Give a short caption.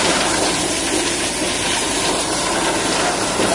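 Tractor-powered corn sheller running steadily, a loud, even mechanical din of the tractor engine and the shelling machine at work.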